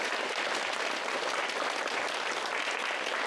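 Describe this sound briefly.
Audience applauding.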